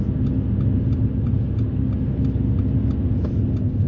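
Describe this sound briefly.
Car engine and road noise heard from inside the cabin.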